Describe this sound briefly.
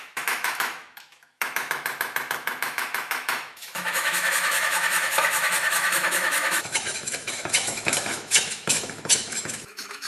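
Wood rasp and file scraping in quick, repeated back-and-forth strokes along an ash axe handle as it is shaped by hand. The strokes come in several separate spells, each starting and stopping abruptly.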